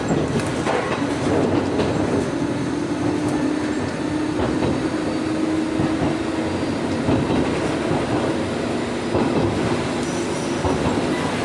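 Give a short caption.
Gakunan Railway electric train pulling away from a station, heard from inside the cab.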